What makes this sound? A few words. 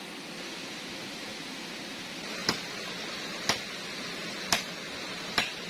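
machete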